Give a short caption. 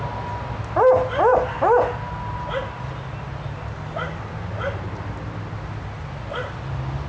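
Dog barking in single, sharp barks at irregular intervals.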